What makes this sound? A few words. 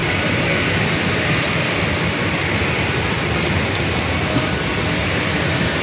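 footsteps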